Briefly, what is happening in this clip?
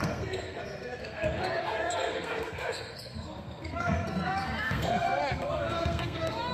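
Basketball game sounds in a large sports hall.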